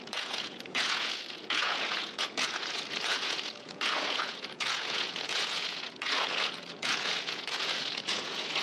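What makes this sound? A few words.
wok stirring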